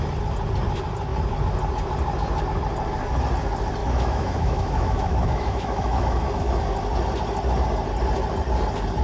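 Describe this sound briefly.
Cadillac CTS-V's supercharged V8 idling in the staging lane with a steady low rumble.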